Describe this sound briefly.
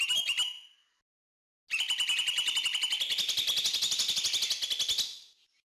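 Lesser green leafbird (cucak hijau mini) singing in three bursts of rapid chattering notes.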